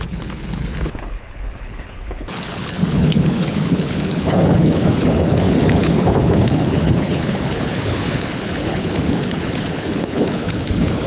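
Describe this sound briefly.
Heavy rain pouring down during a severe thunderstorm, with loud rolling thunder.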